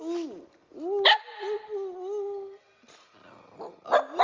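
Cavalier King Charles Spaniel vocalising: a sharp yelp about a second in that runs into a held howling note, then two sharp barks near the end.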